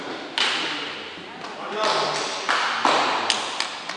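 Sharp smacks ringing in a large, echoing hall, mixed with spectators' voices, then a few quick hand claps near the end.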